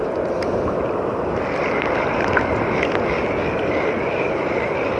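Steady wash of sea water with wind on the microphone, and a few faint ticks.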